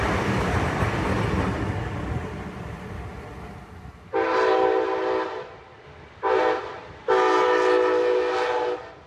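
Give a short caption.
Brightline passenger train sounding its horn as it approaches.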